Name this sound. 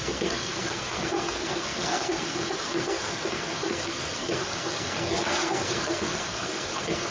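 whisk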